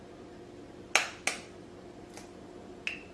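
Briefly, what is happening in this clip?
Eggs being cracked by hand into a plastic container: a series of short, sharp clicks and taps of eggshell breaking.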